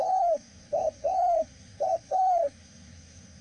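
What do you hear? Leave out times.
Spotted dove cooing.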